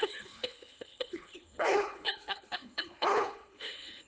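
German Shepherd barking at his own reflection in a glass door, taking it for another dog: short yips at first, then three loud barks.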